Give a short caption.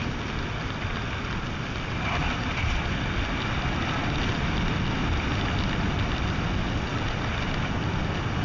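Steady wind noise buffeting a helmet camera's microphone while flying under an open ram-air parachute canopy, swelling and easing gently, with a few faint ticks now and then.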